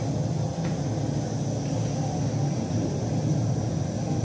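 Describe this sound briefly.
A steady low rumble, with a couple of light clinks of a metal spoon against a steel tray.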